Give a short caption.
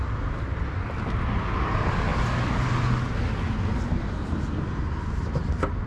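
Dodge Charger SRT Hellcat Redeye's supercharged 6.2-litre Hemi V8 idling with a steady low rumble.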